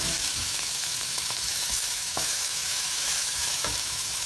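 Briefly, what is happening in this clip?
Sliced onions, ginger and garlic sizzling steadily as they fry in hot oil in a non-stick pan, with scattered clicks and scrapes of a wooden spoon against the pan as they are stirred.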